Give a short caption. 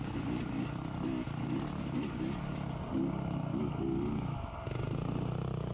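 Dirt bike engine running loud and close, revving up and down over and over as the bike is ridden along a rough sandy trail.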